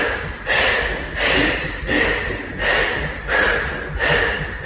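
A woman breathing out in short puffs, about eight in a row at an even pace of roughly three every two seconds, each one timed to a twist of her bicycle crunches.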